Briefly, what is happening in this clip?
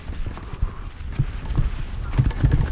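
Mountain bike riding fast down a leaf-covered dirt trail: the tyres roll over the fallen leaves, and the bike rattles and knocks irregularly over bumps, over a steady low rumble.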